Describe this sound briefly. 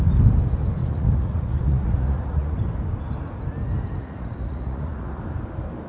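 Outdoor ambience: small birds chirping and trilling in repeated short phrases over a steady low rumble that slowly fades.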